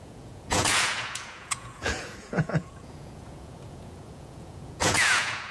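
Two shots from an Evanix Hunting Master AR22 regulated PCP air rifle, about four seconds apart. Each is a sharp, loud crack with a short ringing tail, and a few lighter clicks and knocks fall between them.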